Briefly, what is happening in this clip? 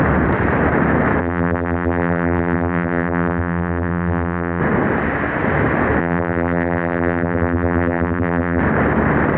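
Onboard recording from a small RC plane in flight: a steady rush of wind over the camera microphone with the motor and propeller droning underneath. It swells and fades a few times as the plane manoeuvres.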